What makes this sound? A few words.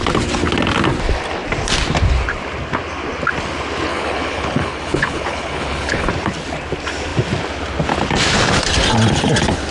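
boat handling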